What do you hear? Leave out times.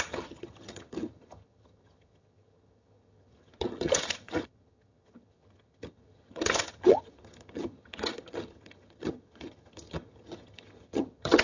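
Pink slime studded with small foam beads being poked, squeezed and stretched by hand: clusters of small sticky clicks and crackles, coming in bursts with short pauses between.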